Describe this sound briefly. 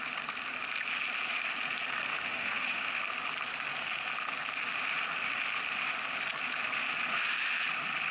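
Mountain bike rolling fast down a gravel forest road, heard through the action camera's case: a steady rush of tyre noise on gravel and rattling vibration that grows louder as the bike picks up speed.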